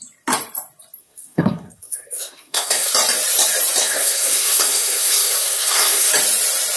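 A few clinks and knocks of a spoon and steel bowl as water goes onto ground spices. About two and a half seconds in, a steady loud sizzle starts, with spoon scrapes and knocks, as the onion and ginger-garlic paste fry and are stirred in oil in the pressure cooker on the gas burner.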